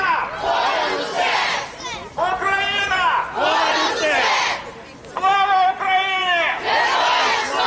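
Crowd of protesters chanting a short slogan in unison, repeated in a steady rhythm about every second and a half.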